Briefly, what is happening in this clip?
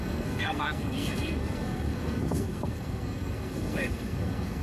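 Steady low drone of a truck's engine and road noise, heard from inside the cab while cruising on a highway.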